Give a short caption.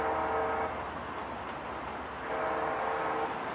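Sounder commuter train's horn sounding in blasts as the train approaches.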